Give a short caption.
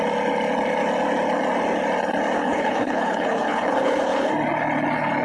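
Small motorized-bicycle engine running steadily while riding.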